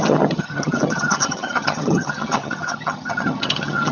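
Domestic fowl calling faintly: a steady run of short, quick clucks, with a louder call just after the start and another about two seconds in.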